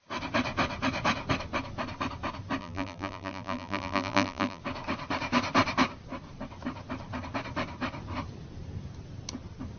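A dog panting quickly and evenly, about five breaths a second, stopping about eight and a half seconds in.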